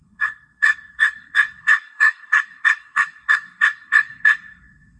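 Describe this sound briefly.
Turkey yelps played on a 3-inch Kingwood pot call with a brass striking surface over a slate soundboard, worked with a striker.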